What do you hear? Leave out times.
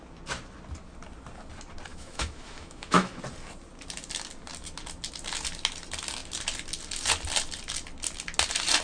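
Plastic wrap and foil packaging on a pack of basketball trading cards being torn open and crumpled by hand. The crinkling and tearing come in several spells with short pauses between them.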